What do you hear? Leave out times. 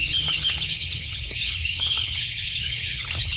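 Muscovy duck pecking dry pellets from a plastic bowl: a scatter of small irregular clicks and crunches, over continuous chirping of small birds.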